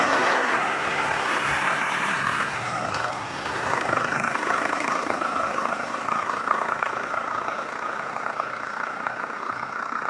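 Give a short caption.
Road vehicles' engines running and passing close by.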